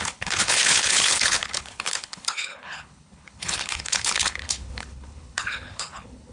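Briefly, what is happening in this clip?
Thin clear plastic bag crinkling as it is handled and filled, in four loud bursts.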